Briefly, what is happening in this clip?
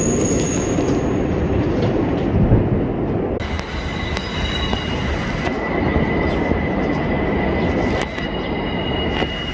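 New York City subway trains on elevated track: a continuous heavy rumble of steel wheels on the rails.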